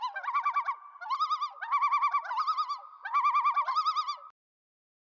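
A whistle-like warbling tone with a fast, even vibrato, sounded in short phrases and stopping abruptly a little over four seconds in.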